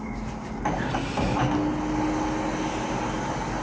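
Colour office photocopier starting a copy run, its scanning and feed mechanisms running faintly. A steady low hum comes in after about a second and a half, with a few light clicks.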